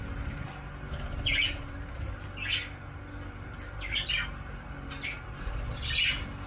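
Budgerigars giving short, sharp chirps, about five spread over several seconds, as they squabble over a green grain head.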